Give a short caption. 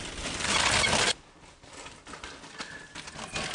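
Tyres of a four-wheeled downhill mountain bike rolling and crunching over dirt and gravel trail. The noise rises and falls, changing abruptly several times.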